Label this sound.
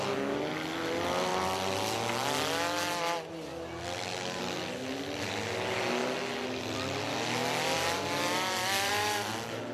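car engines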